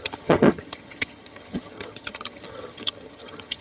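Small metal clicks and taps of a brass carburettor slide and its spring being handled and fitted into the carburettor body, with a louder pair of clicks about half a second in and lighter ticks after.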